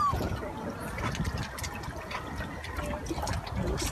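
Water lapping and trickling among breakwater rocks, a low steady wash, opened by a brief high falling squeak right at the start.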